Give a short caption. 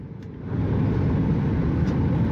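Passenger jet cabin noise heard at the window: a sharp click.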